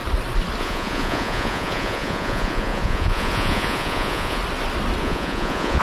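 Wind blowing across the microphone: a steady rushing hiss with an uneven low buffeting rumble.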